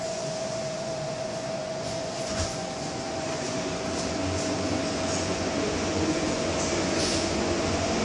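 Hong Kong MTR M-Train heard from inside the carriage, standing with doors closed, with a steady hum from its onboard equipment and a soft knock about two seconds in. From about halfway, a low whine from the traction equipment sets in, growing louder and edging up in pitch as the train starts to pull away.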